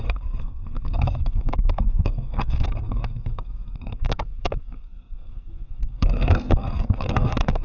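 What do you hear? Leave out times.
Car driving slowly over a rough gravel mountain track: a steady low rumble with constant rattling and sharp knocks as the body jolts over stones and ruts.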